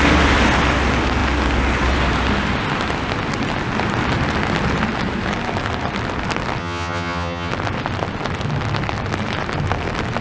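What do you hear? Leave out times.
Steady rain falling on wet pavement.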